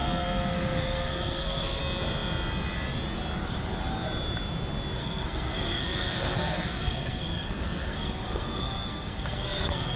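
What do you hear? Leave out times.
Small electric motor and propeller of a HobbyZone Sport Cub S RC plane whining in flight, its pitch rising and falling as the throttle changes and the plane passes back and forth.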